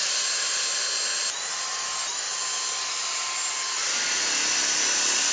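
Dyson V6 Total Clean cordless vacuum cleaner running steadily with a high whine while picking up dirt from a carpet. The pitch steps down slightly about 1.3 s in and jumps higher about 3.5 s in, where a lower hum joins it.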